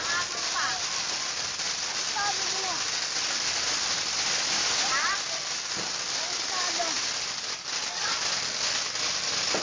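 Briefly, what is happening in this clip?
Ground fountain fireworks spraying sparks with a loud, steady hiss.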